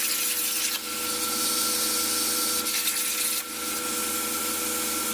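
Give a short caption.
Air plasma cutter (Jasic Cut 45) on a CNC table.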